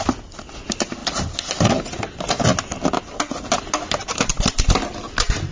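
Thin clear-plastic clamshell pastry box crackling and clicking as it is handled by hand and its lid is pried open. The sound is an irregular run of sharp clicks.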